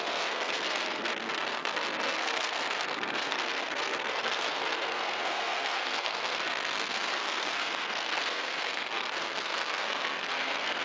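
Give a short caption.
Strong sea wind rumbling on the microphone over the steady rush of breaking surf on a rough sea.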